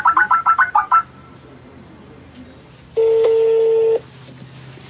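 A Skype call being placed from a laptop: a quick run of about eight short dialing beeps, then after a pause one steady ringing tone about a second long while the call rings through.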